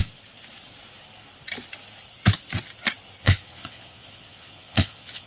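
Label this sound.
chopping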